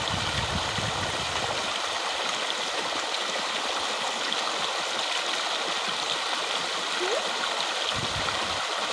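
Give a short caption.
Water gushing steadily from a large pipe outlet and splashing into a full concrete tank.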